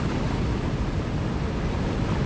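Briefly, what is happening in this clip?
Small waterfall cascading over rocks into a pool: a steady, even rush of water.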